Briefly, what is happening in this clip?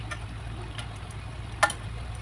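Urad dal vadas deep-frying in a pan of hot oil, a steady sizzle over a low hum. Steel tongs click against the pan now and then as the vadas are turned and lifted.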